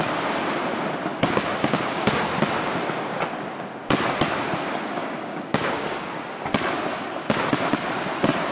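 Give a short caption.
Aerial fireworks display. A few separate bangs.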